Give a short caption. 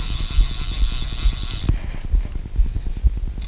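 Fly reel's click-and-pawl ratchet clicking rapidly as the line is wound in by hand, in spurts that start and stop.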